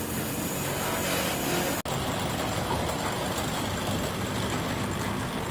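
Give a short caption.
Steady hum and whir of a woodworking shop's electric motors and belt-driven wood lathes running.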